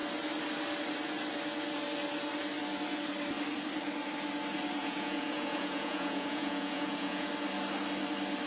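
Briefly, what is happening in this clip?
PP-R pipe extrusion line running in production: a steady machine hum with a strong low tone and several fainter higher tones over an even hiss, unchanging throughout.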